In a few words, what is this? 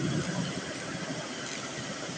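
pot lid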